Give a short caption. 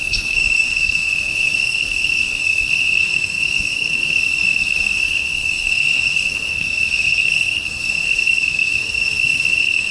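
Steady, unbroken high-pitched trilling of crickets in a night insect chorus.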